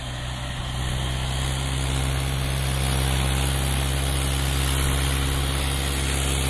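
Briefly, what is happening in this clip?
Mahindra 575 DI tractor's diesel engine labouring steadily under heavy load as it hauls a trolley heaped with sand through loose sand.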